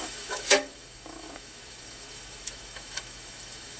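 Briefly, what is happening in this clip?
Hermit crabs' legs and shells clicking and tapping on a clear plastic tub: scattered irregular clicks.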